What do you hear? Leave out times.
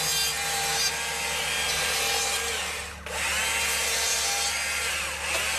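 Small-bar chainsaw running at high speed as its chain cuts into wood, carving branch cuts into a small tree carving.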